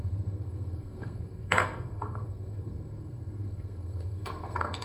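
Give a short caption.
Kitchen clatter as chunks of yellow pumpkin are tipped from a plate into a pan of simmering broth.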